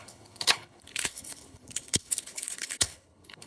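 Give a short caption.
Large kitchen knife cutting vegetables on a wooden cutting board.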